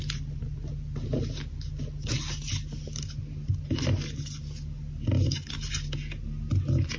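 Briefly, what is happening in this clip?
A sheet of 80 gsm origami paper being folded by hand: faint rustles, crackles and scrapes as it slides on the table and a crease is pressed down.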